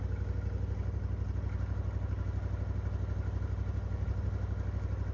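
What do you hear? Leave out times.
Portable bandsaw sawmill's engine idling steadily while the blade is not cutting, with a few sharp knocks as boards are handled on the steel mill bed.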